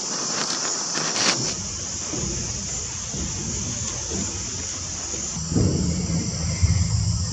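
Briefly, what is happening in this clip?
Steady high-pitched insect chorus of crickets or katydids.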